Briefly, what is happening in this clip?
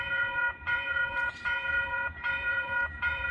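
A railway level-crossing warning bell ringing in a steady, even rhythm, warning of an approaching train. Beneath it, a low rumble swells and fades.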